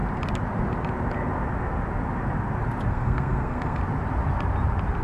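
Steady low rumbling noise with faint, scattered light clicks.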